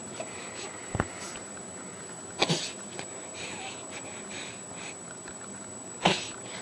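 Baby sucking on its fist, making a few short, noisy mouth and nose sounds. The two loudest come about two and a half seconds in and near the end.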